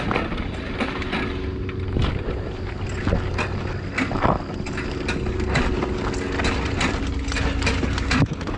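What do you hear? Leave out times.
Downhill mountain bike running down a dirt trail.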